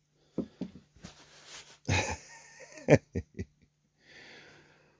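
Scattered clicks and knocks of small metal chainsaw parts being handled on a workbench, the sharpest about three seconds in, with a short breathy sound about two seconds in.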